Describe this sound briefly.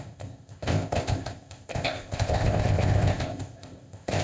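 Speed bag being punched in fast runs, the bag drumming rapidly against its overhead rebound board.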